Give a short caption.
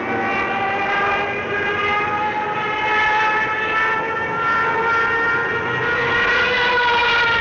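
Single-engine propeller plane flying past: a loud, steady engine drone whose pitch rises slightly.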